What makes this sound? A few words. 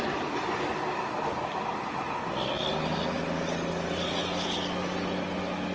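locomotive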